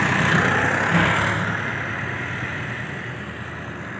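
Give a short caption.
Diesel farm tractors running under load while pulling rear blades that level sand, a Massey Ferguson 385 among them.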